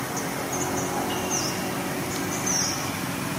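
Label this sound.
ambience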